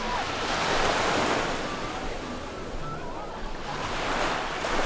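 Waves breaking and washing up the beach, the rush swelling about a second in and again near the end, with faint voices in the background.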